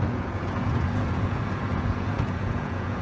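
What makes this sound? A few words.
golf cart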